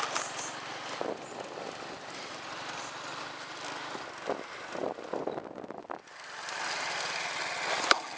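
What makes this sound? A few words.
small engine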